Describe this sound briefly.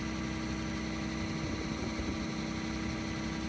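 John Deere 75D hydraulic excavator's diesel engine idling steadily.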